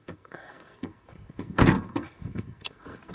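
Volkswagen Caddy's rear tailgate being brought down and pushed shut. There is a heavy thud about one and a half seconds in and lighter knocks near the end, and the latch does not catch.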